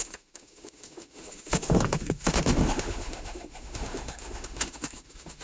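Racing pigeons at close range: a run of quick flutters and clicks with some cooing. The flutters are loudest from about one and a half to three seconds in, then thin out.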